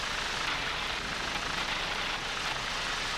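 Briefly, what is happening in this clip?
Cabri G2 helicopter cockpit noise, the piston engine and rotors heard as a steady rush while the helicopter comes in to land.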